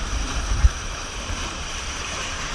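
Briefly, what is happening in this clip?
Water rushing and splashing along the hull of a sailing yacht moving fast under sail, a steady hiss of spray and wake.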